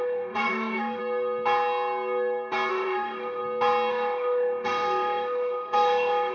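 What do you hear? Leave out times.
A single swinging bronze church bell ringing.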